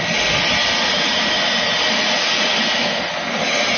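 Steady whirring machine noise with no break, from workshop machinery running.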